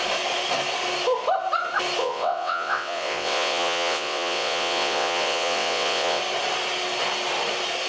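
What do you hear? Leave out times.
Handheld electric kitchen mixer running steadily, its whisk beaters whipping cake batter in a bowl.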